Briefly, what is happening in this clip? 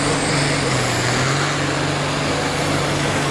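Farmall 806 tractor's diesel engine running at steady high revs under full load while pulling a weight-transfer sled.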